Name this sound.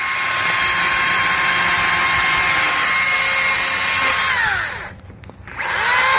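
chainsaw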